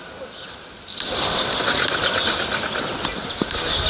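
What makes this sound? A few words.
rooster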